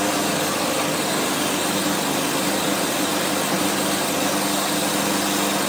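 Electric food processor motor running steadily, blending thick taramasalata as water is worked in to lighten it; it switches off about five and a half seconds in.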